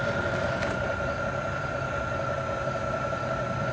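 O-gauge model diesel switcher locomotive running on the layout's track, a steady electric motor whine with a low rumble underneath.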